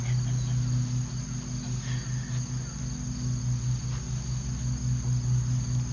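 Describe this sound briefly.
Steady outdoor background: insects trilling on one continuous high note over a louder, steady low hum.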